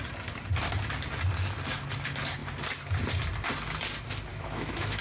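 Gift wrapping paper being torn and crinkled by hand off a box, in short, irregular rips and crackles.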